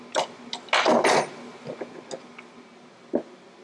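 Light metallic clicks and ticks of pliers and a steel cotter pin being handled at a connecting rod's wrist pin bolt, with a sharp click near the end. A louder, rough burst comes about a second in.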